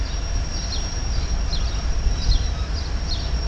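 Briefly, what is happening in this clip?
Union Pacific diesel-electric freight locomotives rolling slowly past.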